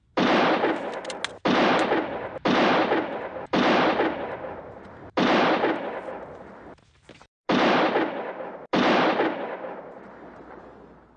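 Seven gunshots, each a sharp report followed by a long fading echo that the next shot cuts off; the last echo dies away over about three seconds.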